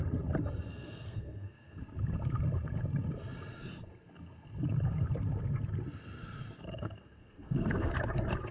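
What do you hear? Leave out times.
A scuba diver breathing through a regulator underwater.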